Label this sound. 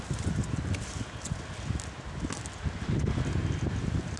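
wind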